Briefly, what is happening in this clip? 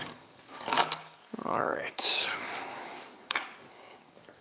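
Handling noise as the RC jet's bypass duct is lifted out of the fuselage and carried off.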